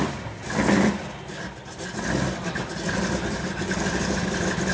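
A Pontiac GTO's V8 engine just fired up, revved twice near the start, then running steadily with a gnarly sound.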